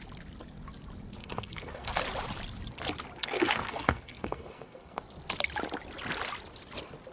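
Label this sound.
rowing oars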